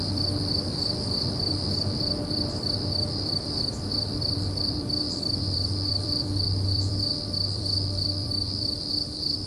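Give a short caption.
Insects chirping in a fast, steady high trill over a low hum that pulses on and off.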